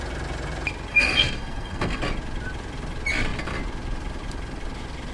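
Mitsubishi L200 pickup engine idling, then revving hard from about a second in as the truck strains to pull the caravan out of the mud, with a couple of short squeaks. The truck is stuck and makes no headway.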